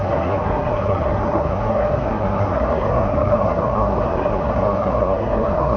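Steady machinery drone of a coal stacker-reclaimer: a low rumble with a constant whine over it, unchanging throughout.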